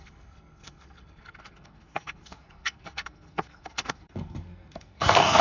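Chef's knife chopping tomatoes on a plastic cutting board, a string of sharp knocks. About four and a half seconds in, an electric blender with a glass bowl runs loudly on the tomatoes for about a second and a half, then cuts off suddenly.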